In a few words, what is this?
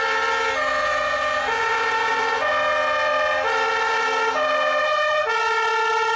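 fire truck siren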